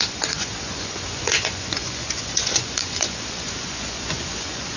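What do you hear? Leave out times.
Irregular sharp clicks and snaps of a Griffin Survivor case's hard plastic shell and rubber layer being fitted back together by hand, around a dozen distinct clicks with quieter handling noise between.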